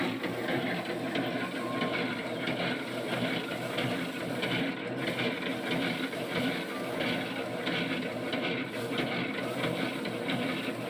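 Engine-driven paddy thresher running steadily: the spinning threshing drum rattles and whirs as rice sheaves are held against it to strip the grain, over the continuous run of the small diesel 'chalo' engine that drives it.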